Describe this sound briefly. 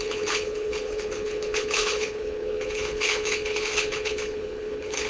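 Tengyun speedcube being turned by hand: irregular runs of quick plastic clicking and clattering as the layers are turned, with short pauses between runs. A steady faint hum sits underneath.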